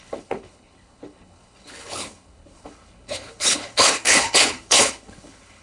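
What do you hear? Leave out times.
A hand rubbing against the wooden cabinet: a few light knocks.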